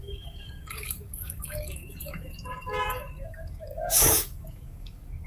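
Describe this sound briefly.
Crab-claw juice poured into a pot of oil-fried masala.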